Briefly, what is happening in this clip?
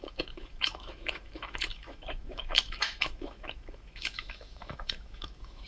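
A person biting and chewing crispy fried food, with many sharp, irregular crunches.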